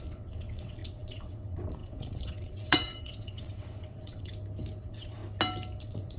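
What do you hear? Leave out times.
Scattered clinks and taps against a ceramic bowl as diced raw chicken is mixed with marinade.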